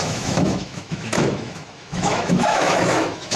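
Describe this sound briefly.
Polystyrene foam boxes being handled: lids pushed and rubbed onto the boxes, with scraping and several sharp knocks as the foam boxes are moved and set down.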